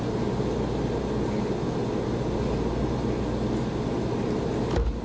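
Sparkling water being poured from a bottle into a cup of peach syrup base, a steady rushing, fizzing pour. About five seconds in the pour stops with a sharp knock.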